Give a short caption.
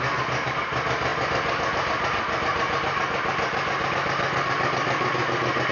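A 2000 Honda Shadow Sabre's V-twin engine idling steadily through its chrome exhaust, with an even pulse of firing strokes and no revving.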